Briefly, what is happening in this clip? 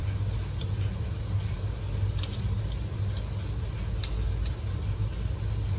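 Kitchen handling sounds: scattered light clicks and taps of kitchenware over a steady low hum.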